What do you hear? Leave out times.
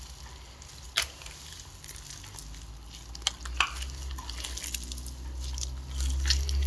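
Glossy slime mixed with small beads being squeezed, stretched and pulled apart by hand.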